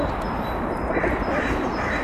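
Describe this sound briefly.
Pigeons cooing.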